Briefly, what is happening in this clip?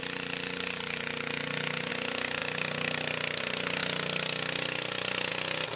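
Garden tractor engine running hard under load as the tractor pulls a weight-transfer sled down a dirt track.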